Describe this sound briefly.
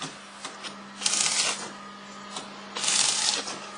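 Morso EH mitre guillotine in use: a steady electric hum.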